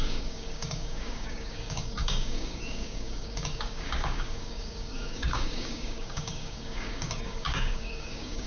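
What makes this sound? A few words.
computer keyboard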